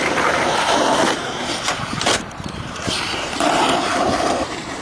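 Skateboard's hard wheels rolling on rough asphalt, a steady grinding rumble. Several sharp clacks of the board cut through it, the loudest about two seconds in.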